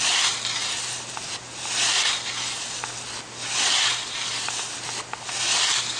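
A scythe blade slicing through lawn grass in even swinging strokes, the blade riding on the ground and slipping underneath the grass. Four swishes, about one every two seconds.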